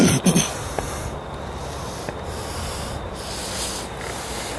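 A short breathy vocal sound, like a snort or exhale, then steady low background noise with faint rubbing.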